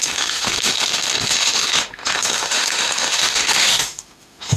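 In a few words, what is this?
bag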